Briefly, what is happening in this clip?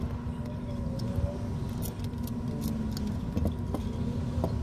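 Scattered small metallic clicks and clinks as a car engine computer's metal case and circuit board are handled and turned over on a workbench, over a steady electrical hum.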